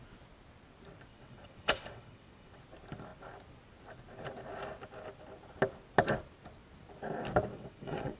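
Small plastic clicks, taps and rustling from handling a micro quadcopter's plastic frame, circuit board and wiring. One sharp click with a short ring comes about one and a half seconds in, with several more knocks and rustling in the second half.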